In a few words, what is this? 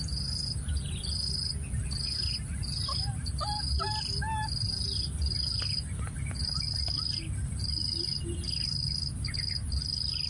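insect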